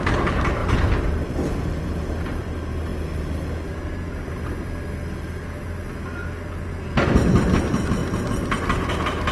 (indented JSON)
{
  "title": "berlin: liberda-/manitiusstraße - the city, the country & me: demolition of a supermarket",
  "date": "2012-02-03 12:49:00",
  "description": "excavator with mounted jackhammer demolishes the foundation of a supermarket\nthe city, the country & me: february 3, 2012",
  "latitude": "52.49",
  "longitude": "13.43",
  "altitude": "40",
  "timezone": "Europe/Berlin"
}